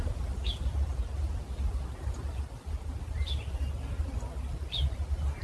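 Outdoor ambience: a steady low rumble and hiss, with a few short high bird chirps spread through it.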